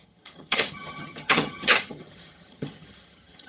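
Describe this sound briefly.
A telephone ringing in the British double-ring pattern.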